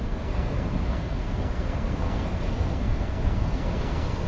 Chemin du Phare, Perros-Guirec, France - Heavy waves and Sea - distant rumble [Ploumanach]
à l'abri du vent entre 2 rochers. Le grondement des vagues au loin.
sheltered from the wind between 2 rocks. The roar of the waves in the distance.
April 2019.